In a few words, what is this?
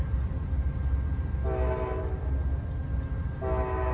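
train horn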